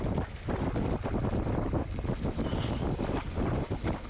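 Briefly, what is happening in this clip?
Wind buffeting the camera microphone, with a hardtail mountain bike's tyres and frame rattling over a dirt singletrack at speed: many quick knocks over a loud, steady rush.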